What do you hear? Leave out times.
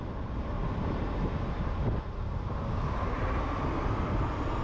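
A car driving through city traffic: a steady low engine and road rumble with tyre noise, swelling and easing a little as it goes.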